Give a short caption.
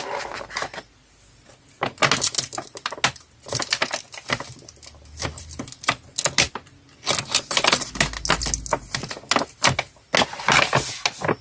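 Plastic snack bag crinkling and crackling as hands fold and crease it, in irregular spells with brief pauses.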